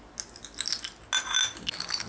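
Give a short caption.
Small kitchen handling sounds.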